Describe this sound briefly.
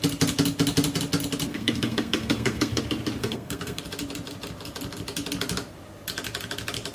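Rapid key presses on a FILCO Majestouch Ninja TKL with Cherry MX Red linear switches, mostly bare switches with the keycaps removed, before its dampening mod and stabiliser lubrication. A dense clatter with brief pauses.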